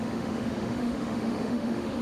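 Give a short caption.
JR Kyushu 883 series electric train standing at the platform, its onboard equipment giving a steady hum.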